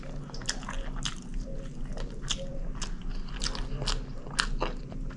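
A person eating close to the microphone: chewing and biting, with many short, irregularly spaced mouth clicks and smacks.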